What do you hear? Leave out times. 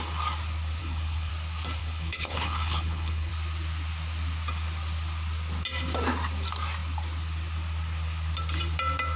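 A metal spoon stirring and scraping mixed vegetables in a metal cooking pot over a steady sizzle of frying.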